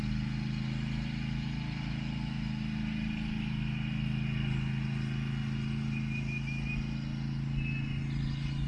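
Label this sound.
lawn mower engine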